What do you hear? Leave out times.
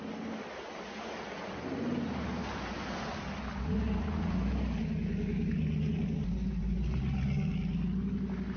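Old Toyota Land Cruiser's V8 engine revving up and down as the 4x4 works through muddy ruts, its pitch rising and falling again and again.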